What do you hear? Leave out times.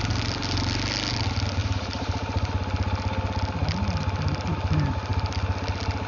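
Off-road motorcycle engine running steadily at low speed while being ridden along a rough dirt trail.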